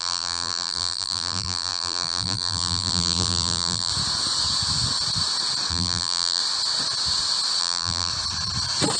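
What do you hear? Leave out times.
Ghost Radio app's radio-style static: a steady hiss with a high whine on top and an uneven low rumble underneath.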